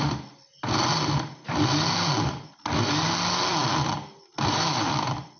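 Electric mixer grinder (mixie) with a small steel jar grinding jaggery, grated coconut and roasted rice flour, run in short pulses: about five runs of roughly a second each, the motor's pitch rising as it spins up and falling as it slows between pulses.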